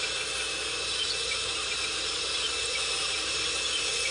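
Small electric motors of a radio-controlled toy excavator giving a steady whine, with a low hum under it.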